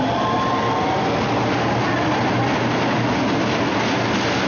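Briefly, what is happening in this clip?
Osaka Metro Chuo Line train moving through the station close by: a loud, steady running noise with wheels clicking over the rail joints and a high, steady whine.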